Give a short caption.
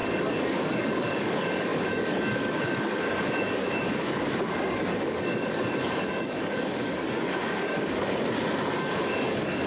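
Freight train cars rolling past close by: a loud, steady rumble and clatter of steel wheels on rail, with a thin, steady high squeal over it.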